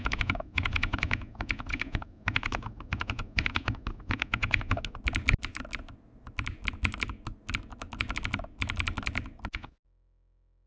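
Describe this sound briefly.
Computer keyboard typing.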